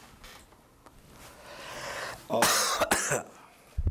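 A man coughing, a short run of sharp coughs about two and a half seconds in, preceded by a rising breath.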